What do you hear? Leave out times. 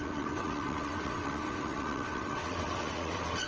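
Sliding-table panel saw running steadily with a constant hum and whine while pine beams are crosscut to length.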